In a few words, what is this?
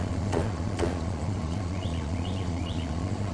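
knock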